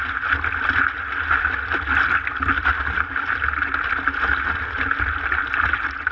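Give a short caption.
Water rushing and slapping against the nose of a stand-up paddleboard, picked up by a GoPro mounted low on the board, over a constant low rumble. The sound is steady throughout.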